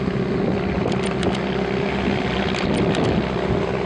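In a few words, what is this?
seaplane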